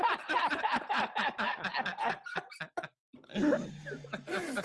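Several men laughing hard together over a video call, in quick bursts of laughter that break off briefly about three seconds in and then pick up again.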